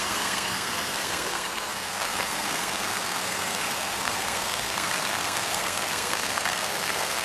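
Heavy rain falling and floodwater rushing across a street, a steady hiss with no break.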